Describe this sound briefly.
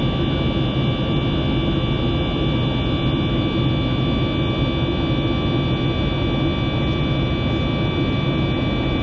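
The CFM LEAP-1B turbofan engines of a Boeing 737 MAX 8 at climb power, heard from inside the cabin. A steady low rumble of engine and airflow runs under several steady high whining tones.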